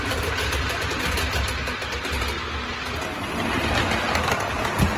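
Model train running on the layout's track: a steady low rumble of motor and wheels with faint clicks.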